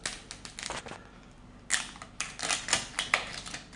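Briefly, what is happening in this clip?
Fingers picking at and peeling the plastic wrapping off a small LOL Surprise Lil Sisters toy ball.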